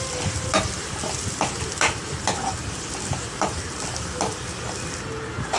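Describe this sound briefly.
Onion-tomato masala with ground spices sizzling in oil in a non-stick kadai while it is stirred with a metal spoon.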